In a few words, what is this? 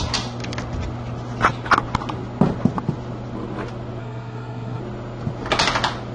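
dog claws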